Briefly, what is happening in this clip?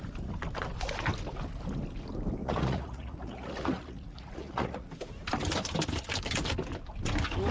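Water splashing against the side of a small fishing boat as long fish are hauled out by hand, with irregular knocks and thuds on the boat and a steady low rumble of wind on the microphone.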